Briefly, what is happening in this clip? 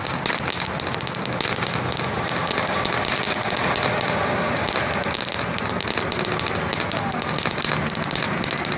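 FN104 Naughty Boys crackling ground fountain firework burning: a steady hiss from the fountain with dense, irregular crackling pops from its crackling stars.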